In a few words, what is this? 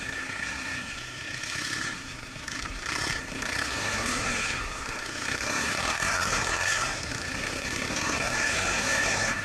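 ATV engine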